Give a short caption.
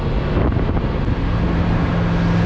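A motorboat engine runs steadily under way, its pitch shifting now and then as the speed changes. Wind buffets the microphone and water rushes past the hull.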